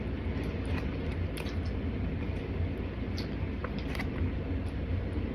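A plastic fork clicking and scraping against a clear plastic takeout container, a few short sharp clicks spaced out over a steady low hum.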